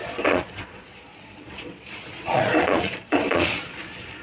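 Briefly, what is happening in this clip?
Steel ladle scraping and swishing over a non-stick dosa tawa as batter is spread in circles, in short irregular strokes.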